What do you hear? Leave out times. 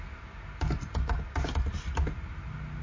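Typing on a computer keyboard: two quick runs of key clicks with a short pause between.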